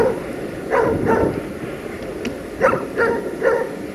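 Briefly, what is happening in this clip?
A dog barking repeatedly in quick groups of two or three barks, over the low rumble of freight wagons rolling slowly past.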